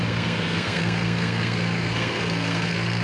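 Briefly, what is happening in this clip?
Antique tractor engine running hard under full load as it pulls a weight-transfer sled, a loud, steady engine note held throughout the pull.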